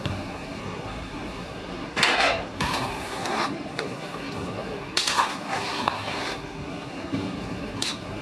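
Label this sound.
plates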